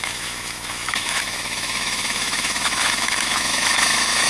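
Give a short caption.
Yamaha XT660X single-cylinder supermotard with a Mivv exhaust ridden at low speed.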